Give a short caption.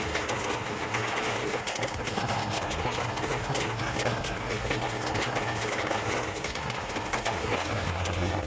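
Heavy rain and hail drumming on the roof and windshield of a Ford Ranger pickup, heard from inside the cab as a dense, steady clatter of countless small hits. A low steady hum runs underneath.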